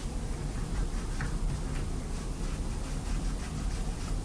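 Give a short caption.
Foam dauber tip of a Distress Paint bottle rubbed and dabbed over a paper tag, with a few light taps, over a steady low hum.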